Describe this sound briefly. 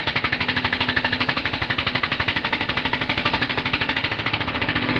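Engine of an old jeep converted into a mobile sawmill, running fast with a rapid, even chatter.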